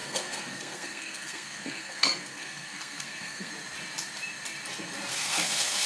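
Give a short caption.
Pancake frying in a pan.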